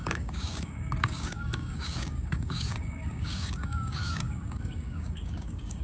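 A hand peeler scraping the skin and ridges off a fresh angled luffa gourd in short, repeated strokes, about two a second.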